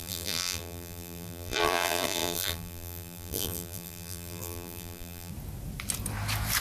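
Metal grill tongs knocking and scraping among burning charcoal briquettes: a sharp clack with a brief scrape about one and a half seconds in, a single click about a second later, and a softer rustle near the end.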